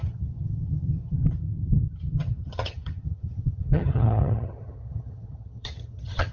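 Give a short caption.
Rifle gunshots on an outdoor range.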